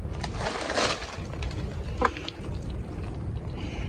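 A hand working in wet mud and rotten wood: a short wet rustle about a second in, then a single sharp slap or click about a second later.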